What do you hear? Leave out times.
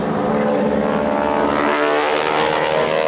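Radial engines and propellers of two Boeing Stearman biplanes droning steadily in formation flight, the engine note wavering slightly in pitch.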